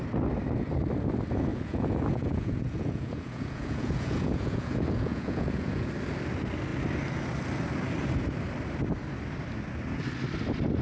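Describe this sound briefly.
Engine and road noise heard from a moving vehicle: a steady low rumble.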